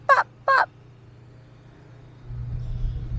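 Two short pitched vocal blips about half a second apart, then wind buffeting the microphone with a low rumble from about two and a half seconds in.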